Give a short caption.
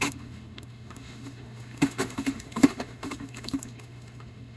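Muddy stormwater pouring steadily from a yard drain pipe into a small pool, with splashes as a hand reaches into the water a few times.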